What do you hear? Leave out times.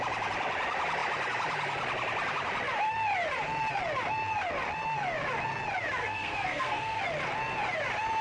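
Very loud DJ sound-system playback of siren effects over a pulsing bass beat.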